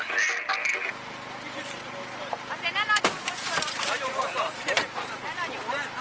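Steady engine hum of the hydraulic rescue tool's power unit as firefighters cut into a crushed truck cab, with a few sharp cracks from the wrecked cab as it gives way, and voices over it.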